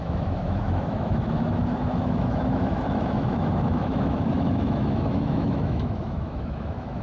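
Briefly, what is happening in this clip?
2017 Freightliner Cascadia semi tractor's diesel engine running low.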